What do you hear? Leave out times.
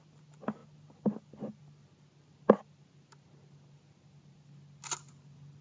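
Clicks and knocks of a Kel-Tec KSG bullpup pump-action 12-gauge shotgun being worked by hand to clear a malfunction, the spent shell not ejected and the next round stuck.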